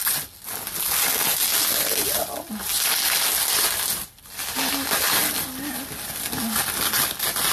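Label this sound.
bubble wrap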